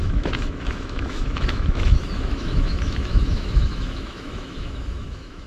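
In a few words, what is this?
bicycle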